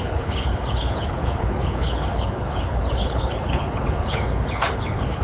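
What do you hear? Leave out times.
Several wild birds chirping and calling in short, high notes throughout, over a steady low background rumble.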